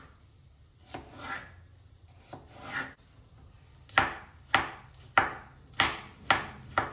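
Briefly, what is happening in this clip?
Chef's knife dicing cucumber on a bamboo cutting board. A few soft, spaced cuts come first.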